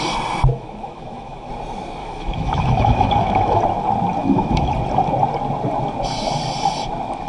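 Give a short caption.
Scuba regulator breathing underwater.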